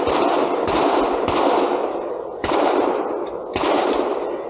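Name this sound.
gunshot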